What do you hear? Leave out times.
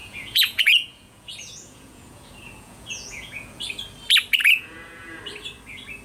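Red-whiskered bulbul singing.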